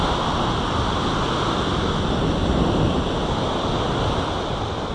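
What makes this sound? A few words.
ocean waves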